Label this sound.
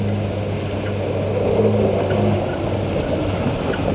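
SUV engine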